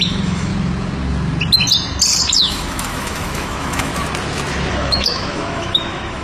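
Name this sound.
goldfinch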